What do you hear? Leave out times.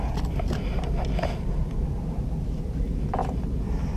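Steady low rumble of wind on the microphone.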